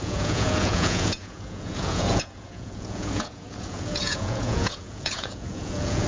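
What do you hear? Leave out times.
A spoon stirring and scraping drumstick pieces in coconut masala around a brass kadai over a gas flame, with the curry sizzling.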